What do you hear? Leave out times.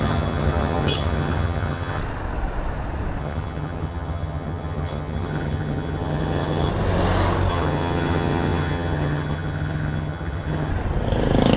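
Motorcycle riding along a road: the engine runs steadily under a constant rush of road and wind noise.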